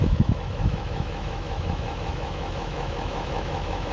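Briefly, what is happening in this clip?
Passenger coaches rolling past on the rails: a steady rumble of wheels and running gear, with a few heavy low thumps.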